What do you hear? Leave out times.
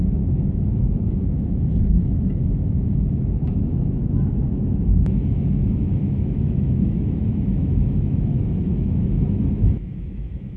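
Jet engines of an Airbus A320 airliner at takeoff power, heard inside the cabin: a loud, steady rumble with runway noise.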